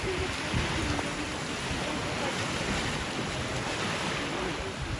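Small waves washing steadily onto a gravel shore, with wind rumbling on the microphone in gusts.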